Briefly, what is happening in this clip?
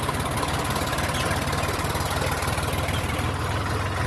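Sonalika Sikandar DI 35 tractor's diesel engine running as the tractor drives along, heard from the driver's seat: a steady low hum.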